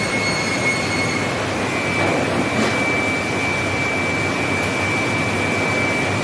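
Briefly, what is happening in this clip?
Sawmill line machinery running: a steady mechanical din with a constant high whine, broken by a few sharp knocks.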